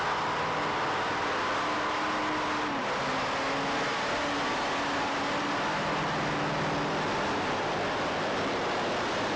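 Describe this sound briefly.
Diesel engines of heavy military trucks running and revving as they grind along a muddy track, the engine pitch rising and falling several times.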